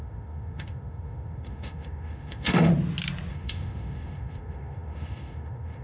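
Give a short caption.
A valve spring compressor and metal parts on a Ford Model A engine's valve springs.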